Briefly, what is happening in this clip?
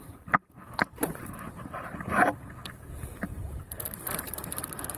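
A baitcasting reel being cranked, a soft whirring hiss as line is wound in.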